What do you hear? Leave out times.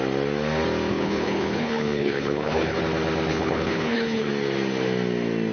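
Honda Vario 160 scooter's single-cylinder engine revving through an SKR aftermarket racing muffler, with the rear wheel spinning on the stand.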